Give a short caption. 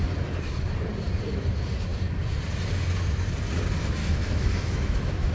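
Freight train rolling along the track: a steady low rumble with clacking of wheels over the rails.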